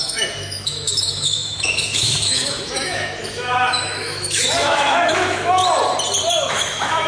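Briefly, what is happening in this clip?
Basketball being dribbled on a hardwood gym floor amid players' voices calling out. Everything rings with the echo of a large gymnasium.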